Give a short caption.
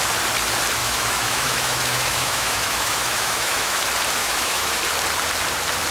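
Electric motor of the BMW C1-E scooter whining in several tones that rise slowly together as it accelerates, over street traffic noise.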